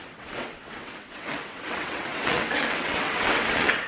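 A large plastic bag rustling and crinkling as it is carried close past the microphone and handled on the floor, growing louder near the end.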